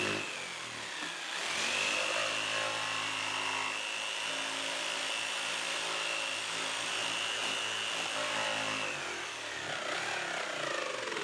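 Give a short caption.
Corded Ryobi jigsaw cutting plywood. The motor and blade run continuously.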